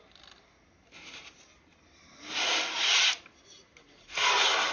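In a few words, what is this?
keyboard case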